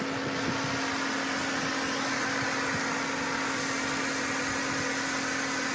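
Pressure washer running steadily: a constant motor-and-pump hum under the hiss of the high-pressure water jet hitting the wall.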